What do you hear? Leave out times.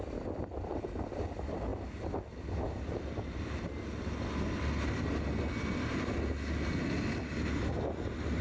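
Tipper lorry driving across a field, its diesel engine rumbling under wind noise on the microphone.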